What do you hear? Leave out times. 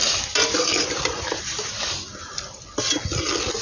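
Steel ladle stirring chicken pieces as they sizzle in an aluminium karahi, scraping the pan.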